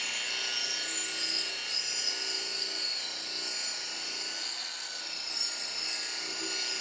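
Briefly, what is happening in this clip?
Rotary polisher with a wool pad, set between 1,800 and 2,200 rpm, running steadily as it works polishing compound over car paint.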